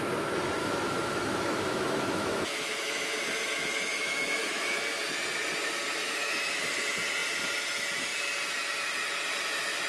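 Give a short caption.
Jet engines of a KC-135 Stratotanker heard from inside the aircraft: a steady rushing noise with whining tones. The pitch and balance change abruptly several times.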